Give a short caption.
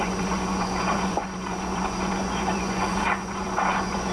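Horse-drawn buggy arriving on a dirt drive.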